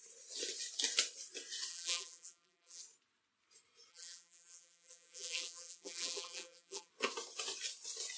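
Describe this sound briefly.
Plastic cling film crinkling and rustling as it is stretched and pressed over the rim of a bowl, with a few light clinks of the bowl.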